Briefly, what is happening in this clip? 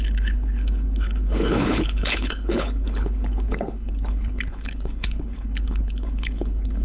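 Close-miked mouth sounds of a person eating spiced beef bone marrow: sucking it from the bone and chewing wetly, with many sharp clicks and smacks.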